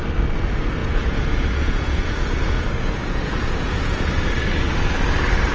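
Motorcycle running at a steady cruising speed of about 50 km/h, heard from the rider's seat with wind buffeting the microphone and road noise over it.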